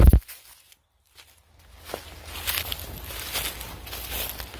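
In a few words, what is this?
footsteps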